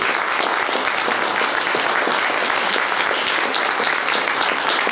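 Audience applauding: dense, steady clapping from a crowded room.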